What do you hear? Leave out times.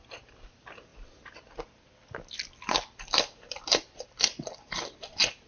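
Close-miked eating: a man chewing pork belly adobo and rice by hand.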